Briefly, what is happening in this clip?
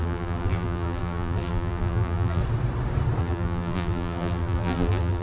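Workshop background noise: a steady low hum with a faint steady tone, and scattered light clicks and knocks.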